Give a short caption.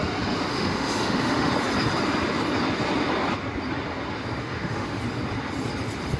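Vande Bharat Express electric trainset passing close at speed.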